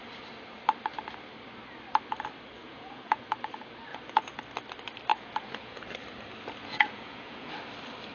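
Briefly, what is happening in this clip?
Plastic table tennis balls handled by hand, giving a string of short, light, sharp clicks and taps as they knock together and against the paddles and surface.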